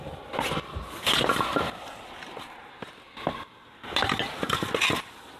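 Kindling being split: a run of sharp chopping knocks and splitting cracks, about five irregularly spaced strikes, some followed by quick splintering.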